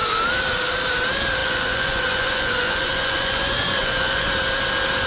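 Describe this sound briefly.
FPV quadcopter's brushless motors and propellers whining under throttle.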